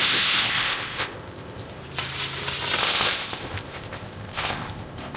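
Helicopter spinner firework whirling on a concrete floor, hissing as it sprays sparks. The hiss fades about half a second in and swells again briefly around two and a half seconds in, then dies away to faint crackles and clicks.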